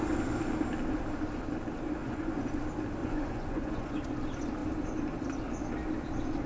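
Gas stove burner running under a lidded pot, a steady rushing flame sound; its high hiss drops away about half a second in as the burner is turned down to a medium flame.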